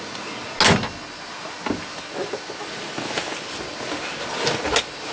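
A single loud bang about a second in, then a few faint knocks and clicks.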